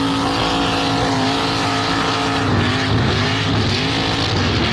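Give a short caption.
Mud-bog trucks' big engines revving hard at full throttle through a mud pit.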